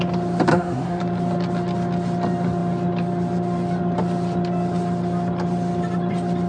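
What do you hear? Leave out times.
Refrigerator humming steadily.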